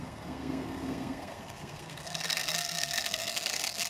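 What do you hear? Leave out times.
Sportfishing boat running at sea: a steady engine hum with rushing water.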